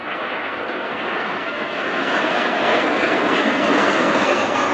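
Jet airliner's engines, a steady rushing noise that grows gradually louder.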